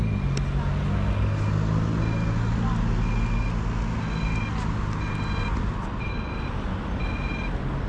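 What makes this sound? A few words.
traffic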